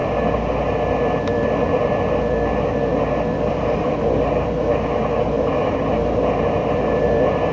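Steady background hiss and hum with no clear source, plus a faint high steady tone in the first half and a single faint click about a second in.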